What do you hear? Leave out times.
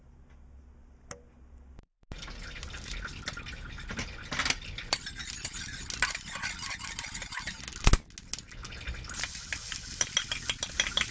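Diced potato sizzling in hot oil in a steel wok, stir-fried with a metal spatula that scrapes and clicks against the wok.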